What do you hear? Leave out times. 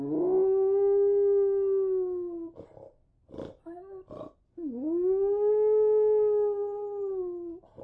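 A dog howling.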